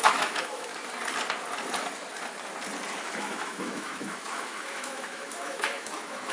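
Plastic baby walker rolling and knocking on a tiled floor: an irregular patter of clicks and knocks over a steady rustle.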